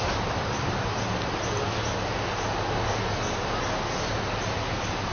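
Steady low hum of the diesel engine in a former steam tramway locomotive converted to diesel, running as it creeps along the two-foot-gauge track, with short high bird chirps scattered over it.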